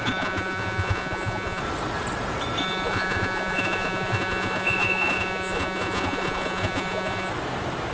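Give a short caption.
Wind chimes ringing at random in the breeze.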